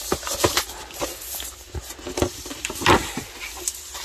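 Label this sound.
paper wrapping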